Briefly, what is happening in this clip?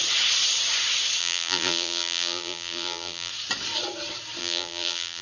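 Metal spatula scraping and tossing noodles around a hot wok, with oil sizzling underneath.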